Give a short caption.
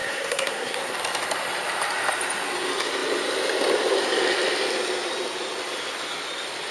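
HO-scale model train running along its track, a steady running and rolling noise with scattered faint clicks.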